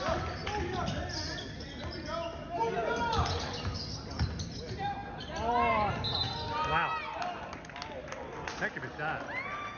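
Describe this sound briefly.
A basketball being dribbled on a hardwood gym floor during play, a run of sharp bounces, with voices of players and onlookers in the background in the large gym.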